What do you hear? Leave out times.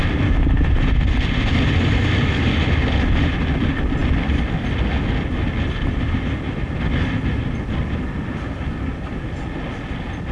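Wind buffeting the microphone on an open boat at sea.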